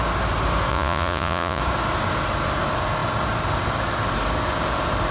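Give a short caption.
Railroad work train rolling slowly along the track, a steady rumble of wheels and machinery with a faint steady high tone over it.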